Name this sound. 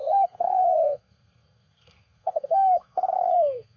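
spotted dove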